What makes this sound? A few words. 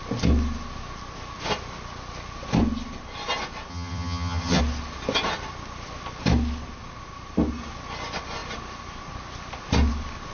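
digging tool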